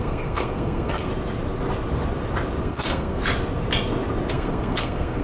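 Close-miked eating of corn on the cob: scattered wet mouth clicks and smacks of chewing, with a couple of louder, sharper bites about halfway through.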